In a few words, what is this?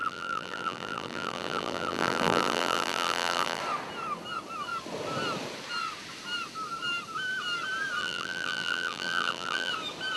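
waves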